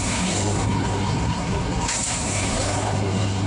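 Automatic vertical form-fill-seal packing machine running with a steady hum, broken by a short sharp hiss about every two and a half seconds.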